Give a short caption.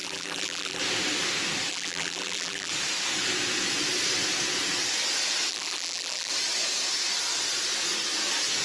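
Garden hose spray nozzle sending a steady, hissing spray of water over a vinyl boat seat to rinse it.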